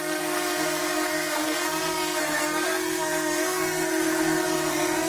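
DJI Mini 2 mini drone hovering at close range, its four small propellers making a loud, steady, high buzzing whine. The pitch wavers slightly now and then as the motors adjust.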